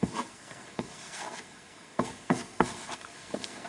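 Chalk writing on a blackboard: a string of sharp taps and short scratches as symbols are chalked in, the loudest taps coming in a quick group of three a little after two seconds in.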